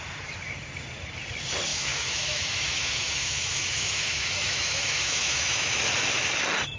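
Air hissing out of the neck of an inflated balloon as it deflates. The hiss starts about a second in, grows louder, and stops abruptly near the end as the balloon empties.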